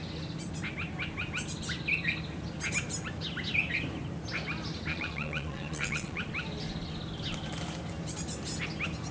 loading... - Jerusalem Botanical Gardens
Birds and frogs at the Jerusalem Botanical Gardens
מחוז ירושלים, ישראל, 30 April, 12:53